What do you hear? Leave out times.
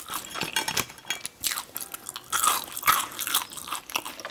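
Close-miked biting and chewing of crisp seasoned french fries dipped in sauce, with a steady run of irregular crunches.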